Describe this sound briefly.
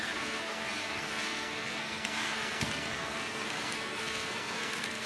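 Automatic horizontal hydraulic baler for waste cartons running.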